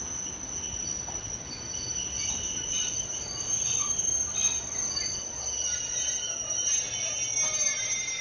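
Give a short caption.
Steel wheels of passenger coaches squealing as the train rounds a curve, heard from a carriage window: several high-pitched squeals over a low rolling rumble.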